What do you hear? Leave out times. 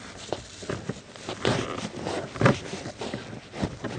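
A pleated paper cabin air filter being worked out of its plastic housing: irregular knocks and clicks of plastic, with bouts of rustling as the filter slides and scrapes against the housing.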